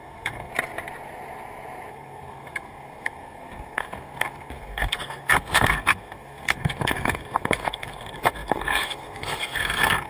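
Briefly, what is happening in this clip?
Underwater recording from a camera on a crab trap: a low steady hiss.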